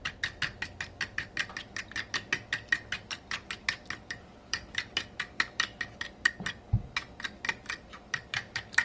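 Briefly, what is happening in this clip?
Fork whisking eggs, milk, sugar and cinnamon in a bowl.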